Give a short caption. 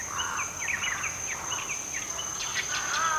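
Oriental reed warbler singing: bouts of rapid, harsh, chattering phrases with short pauses between them. A steady high-pitched insect trill runs underneath throughout.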